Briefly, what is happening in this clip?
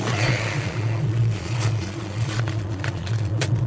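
Steady low drone of a car running, heard from inside the cabin.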